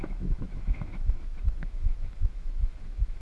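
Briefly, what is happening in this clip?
Low, irregular rumbling of wind buffeting and ride vibration on the microphone of a camera carried on a mountain bike rolling along a paved road.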